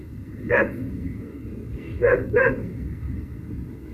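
Puppy barking three times: one short bark about a second in, then two quick barks in close succession a little past halfway.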